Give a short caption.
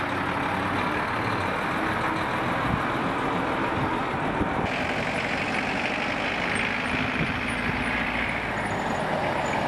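Volvo FM truck pulling a semi-trailer drives slowly past, its diesel engine running.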